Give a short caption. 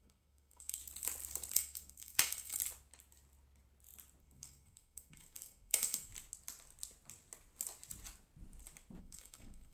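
Plastic retail packaging on a new hairbrush being cut with scissors, torn and crinkled off in scattered bursts of rustling and clicking.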